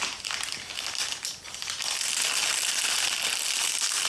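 Clear plastic packaging crinkling as hands handle a bag of diamond-painting drill packets. The rustling grows louder from about two seconds in.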